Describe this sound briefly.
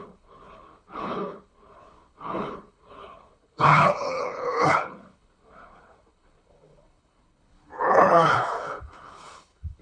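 A man's hard, quick breathing during strength exercise.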